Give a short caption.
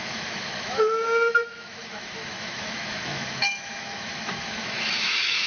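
Narrow-gauge steam locomotives standing with a steady hiss of steam.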